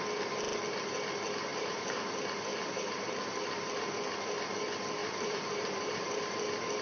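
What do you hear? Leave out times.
Ceiling fan running: a soft, continuous rush of air with a steady low hum that does not change.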